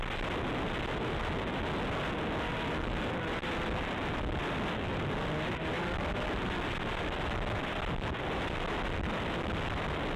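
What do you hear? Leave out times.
Snowmobile engine running as the machine moves along a trail, buried in heavy wind buffeting on the microphone; very loud and distorted, with no breaks.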